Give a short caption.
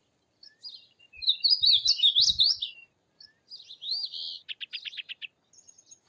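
Painted bunting singing.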